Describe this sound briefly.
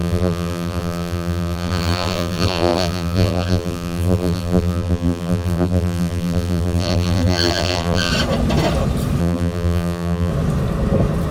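Steady low rumble of a moving passenger train heard from inside the carriage.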